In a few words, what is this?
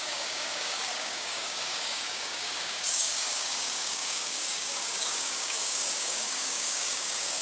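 running water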